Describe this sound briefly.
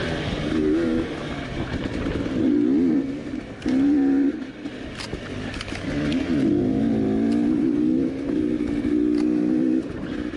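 Dirt bike engine under a rider's throttle on a trail.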